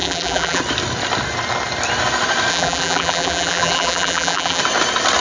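KitchenAid electric hand mixer running with a steady motor whine, its beaters whipping chilled, firming tallow balm in a glass measuring cup and clicking now and then against the glass.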